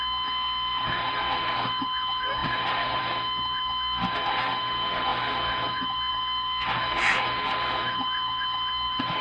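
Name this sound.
siren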